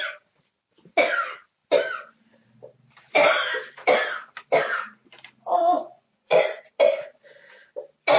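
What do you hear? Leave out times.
A woman coughing hard in repeated fits, hacking as if to bring something up from her throat.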